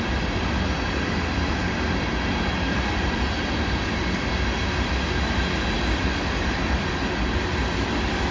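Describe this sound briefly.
Norfolk Southern freight train's covered hopper cars rolling past, a steady rumble of steel wheels on the rails with no break, carrying faint steady high tones.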